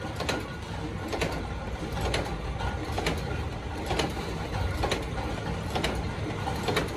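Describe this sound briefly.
Belt-driven lamp-holder screw-shell forming machine running, a fast rhythmic metallic clatter of its rams and slides striking with every stroke.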